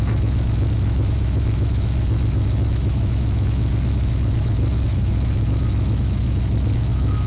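Stock car's V8 engine idling, a loud steady low rumble heard from inside the cabin.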